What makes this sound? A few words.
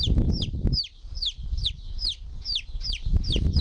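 chick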